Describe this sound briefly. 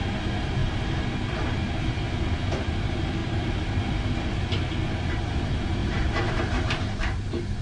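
Steady low rumble and hum of a ferry's engines and machinery, heard from on board.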